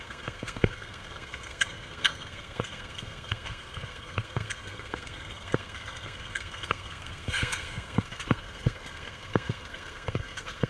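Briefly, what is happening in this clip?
Antique flywheel stationary gas engines running slowly, giving irregular exhaust pops and mechanical clicks over a steady faint hum.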